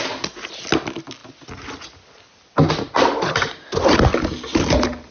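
Handling noise: a series of thuds and knocks as dog toys are moved about and set down on a table close to the microphone, with the arm brushing past it. The knocks stop for a moment in the middle, then come thicker, the loudest about four seconds in.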